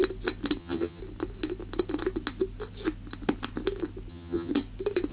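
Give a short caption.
Rapid, irregular tapping with the fingers on hard objects close to the microphone.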